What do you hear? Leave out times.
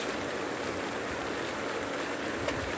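Pond aerator spraying and splashing water steadily, with a faint motor hum and a few short knocks and clicks.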